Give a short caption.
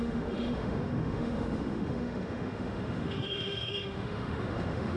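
Steady city street traffic: vehicles running past.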